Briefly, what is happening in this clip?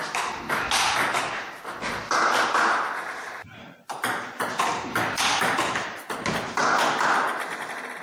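Table tennis rally: the ball clicks back and forth off the paddles and the table in a quick, uneven rhythm.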